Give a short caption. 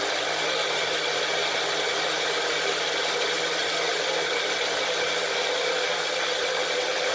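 Bullet-style personal blender running steadily, pureeing chopped carrots, ginger, lemon and water into juice.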